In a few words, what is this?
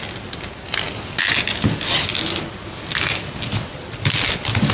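kitten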